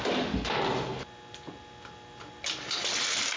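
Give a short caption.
Workshop work sounds.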